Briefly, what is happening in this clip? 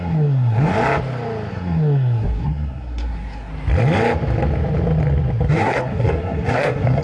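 2024 BMW M8 Competition's 4.4-litre twin-turbo V8 exhaust idling and being revved in place, five quick throttle blips that each rise sharply and fall back to idle.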